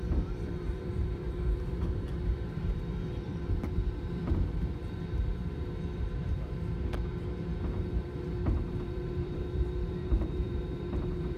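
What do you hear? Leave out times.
Airbus A320 heard from inside the cabin while taxiing: a steady low rumble of the engines with a constant hum, and scattered light clicks and knocks as the airliner rolls along.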